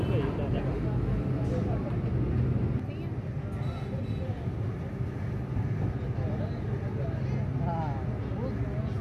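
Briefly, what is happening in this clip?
Electric countertop blender motor running as it mixes cold coffee.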